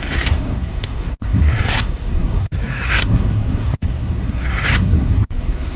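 Scissors snipping through a dog's long fur, about four cuts a second or so apart.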